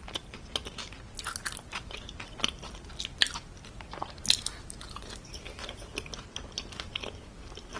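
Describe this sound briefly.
Close-miked chewing of cheese-sauce-covered fries with browned onions: irregular short sharp mouth clicks and smacks throughout.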